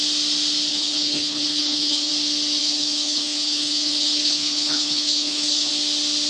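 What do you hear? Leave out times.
Holztek CNC nesting router's spindle routing a board panel: a steady, even tone with a strong hiss over it, holding constant throughout.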